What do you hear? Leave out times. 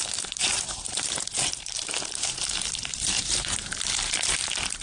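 Clear slime packed with small clear beads being squeezed and kneaded by hand, giving dense crackling and crunching that comes in waves with each squeeze.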